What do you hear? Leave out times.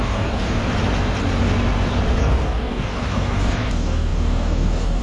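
Diesel engine of a loader running steadily, heard from the machine.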